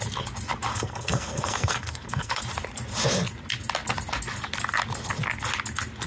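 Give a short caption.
A dog nosing and pawing at a plastic treat-puzzle toy: irregular plastic clicks and knocks as its lids and covers are pushed and slid, with the dog sniffing at it.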